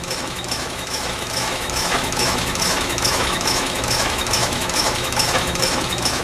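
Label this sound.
gears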